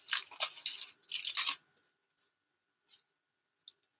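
Gloved hands handling trading cards in plastic sleeves and rigid toploaders: a quick run of crinkly, clicking plastic noises for under two seconds, then it falls almost silent apart from a faint tick or two.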